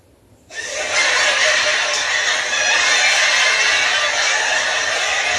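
Canned studio-audience laughter from a recorded laugh track. It starts about half a second in after a short silence and holds at a steady level.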